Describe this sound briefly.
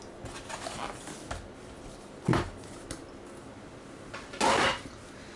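Handling knocks of a trading-card box being opened and its small inner box set down on a table mat.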